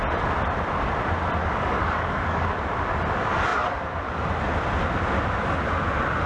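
Road and wind noise inside a car at highway speed: a steady rushing with a heavy low rumble, swelling briefly about halfway through as an oncoming lorry passes.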